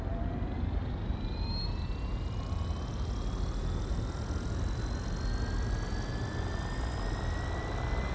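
FlyWing FW450 V2 electric RC helicopter spooling up on the ground: the whine of its electric motor and drive gears climbs slowly and steadily in pitch as the rotor gathers speed, over a steady low rumble.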